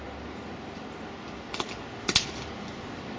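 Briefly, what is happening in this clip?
Arc welder's stick electrode briefly striking arcs on chips of a circuit board: about fifteen sharp cracks, irregularly spaced and some in quick clusters, over a steady hum.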